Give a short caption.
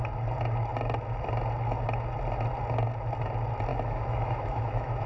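Steady wind and road rumble picked up by a handlebar-mounted GoPro on a moving bicycle, with a couple of brief knocks from bumps in the road.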